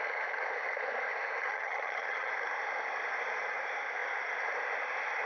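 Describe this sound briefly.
H0 model train rolling along the track with a camera riding on board.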